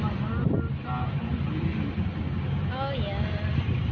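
Steady engine and road rumble of a moving vehicle heard from on board, with wind buffeting the microphone. Short voices come through about a second in and again near the end.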